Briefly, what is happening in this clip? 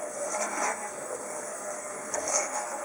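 Steel tongs and a knife clinking and scraping on a barbecue hotplate, in scattered strokes, over a steady sizzle of beef cooking.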